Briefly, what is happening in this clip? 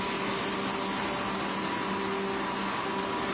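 Steady mechanical drone with a low, even hum: the background noise of an underground metro tunnel.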